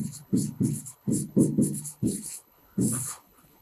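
Pen writing a word on an interactive whiteboard: a series of about a dozen short, faint strokes of the pen tip on the board's surface, with a longer stroke near the end as the word is underlined.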